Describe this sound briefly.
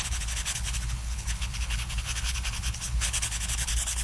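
Colored pencil shading on sketchbook paper.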